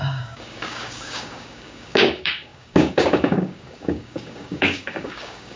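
Billiard balls knocking together and against the table with sharp clacks. The loudest is a hard click about two and a half seconds in, followed by a quick run of softer knocks, with another knock about two seconds later.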